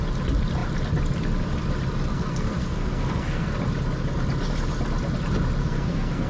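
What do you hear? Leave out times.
Honda outboard motor on a small fishing boat running steadily at low trolling speed, a constant low rumble with a faint steady whine.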